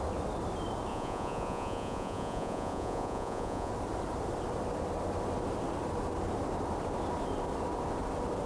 Glorieta, NM, so called USA - Glorieta morn